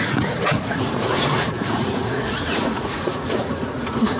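Rustling and rubbing noise from the phone's microphone being swung about, with hiss swelling and fading, and two short sharp clicks about half a second in.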